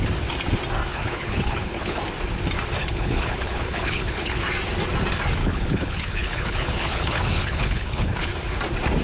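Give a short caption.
Pottinger five-furrow reversible plough working through stubble: a steady scraping, tearing rush of soil over the shares and mouldboards, with scattered rattles and knocks from the frame and a steady engine drone from the tractor pulling it.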